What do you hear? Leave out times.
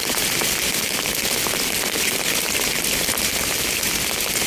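Steady rain falling, a constant hiss with many small drops ticking through it.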